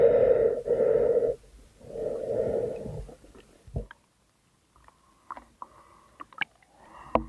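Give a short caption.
A diver breathing through a snorkel while spearfishing.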